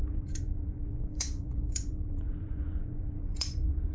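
Button-lock folding knife being opened and closed by hand, the blade snapping open and shut with five sharp, irregularly spaced clicks.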